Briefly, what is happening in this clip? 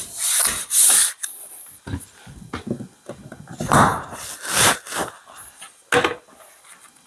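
Masking tape being pulled off the roll, torn and pressed on by hand to hold newly bonded glass in a van's rear door.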